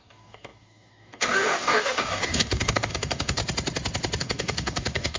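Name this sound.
engine cranking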